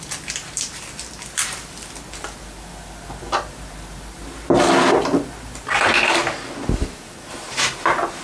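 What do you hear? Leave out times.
Irregular clicks, knocks and rattles of small steel ER11 collets and their plastic cases being picked up, opened and set down on a bench. The sounds come in clusters.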